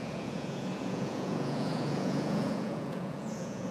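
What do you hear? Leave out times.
Go-karts lapping an indoor track, a loud steady running noise with brief rising and falling sweeps, echoing in the enclosed concrete hall.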